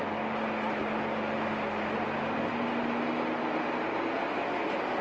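Manitou MLT 1035 telehandler's diesel engine running under load as the machine works, its note stepping up a little partway through, under a loud, even rushing noise.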